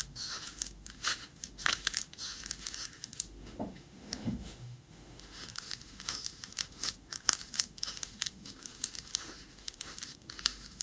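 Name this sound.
clay mixing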